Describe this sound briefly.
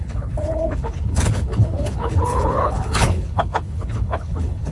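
Domestic hens clucking in short, soft calls, with a few sharp taps in between.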